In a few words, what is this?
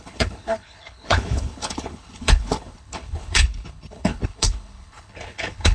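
knocks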